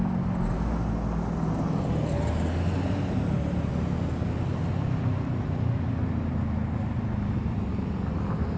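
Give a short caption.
Road traffic at an intersection.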